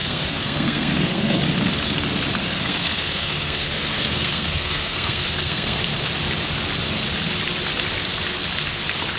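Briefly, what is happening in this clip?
Steady high-pitched outdoor hiss.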